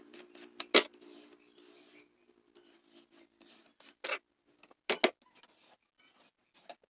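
Handheld vegetable peeler scraping strips of skin off an unripe green papaya: a series of short, irregular scraping strokes, the loudest about a second in.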